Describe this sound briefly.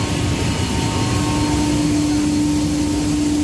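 Parallel twin-screw extruder line and its feeding equipment running: a loud, steady machine drone with a constant hum tone that fades in and out.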